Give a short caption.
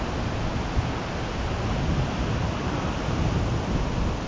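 Strong storm wind blowing through trees and across the microphone: a steady rushing noise with no break.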